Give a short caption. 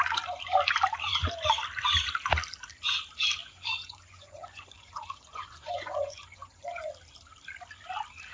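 Shallow spring-fed stream trickling and gurgling over pebbles and around a rock.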